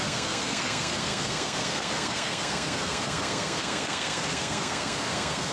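Waterfall pouring, a steady rush of falling water heard close by.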